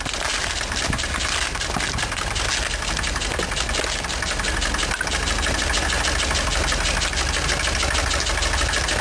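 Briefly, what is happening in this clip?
Motorized rickshaw's engine running steadily.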